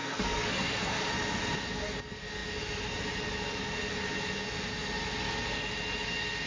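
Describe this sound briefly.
Wire saw cutting through a steel pile, the wire running over its guide pulleys.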